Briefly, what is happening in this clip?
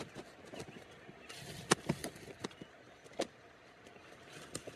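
Irregular clusters of short knocks, clicks and rustles, like people shifting about and handling gear at close range.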